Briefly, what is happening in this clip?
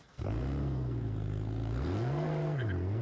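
Car engine revving and accelerating hard, starting suddenly.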